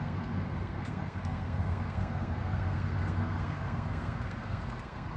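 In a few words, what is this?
car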